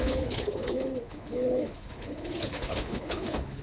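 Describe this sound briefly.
Several Birmingham Roller pigeons cooing, their coos overlapping almost without pause, with a few brief rustling sounds mixed in.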